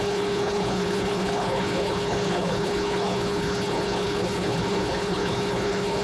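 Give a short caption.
Steady electric hum of a countertop convection air-fryer oven's fan and motor, with a few fixed tones that do not change.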